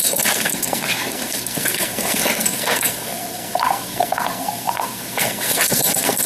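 Two dogs tussling on a dog bed: scuffling, rustling and scrabbling claws, with a few short dog whines in the middle.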